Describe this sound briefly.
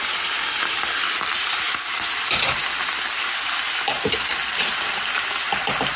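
Partly frozen raw ground beef sizzling steadily in hot oil in a frying pan, with a few sharp ticks scattered through the sizzle.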